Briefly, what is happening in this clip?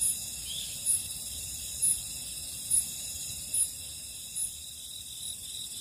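Crickets and other insects trilling steadily in a high-pitched chorus.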